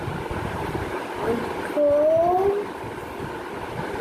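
A person's voice: one drawn-out vocal sound rising in pitch about two seconds in, over a steady background noise.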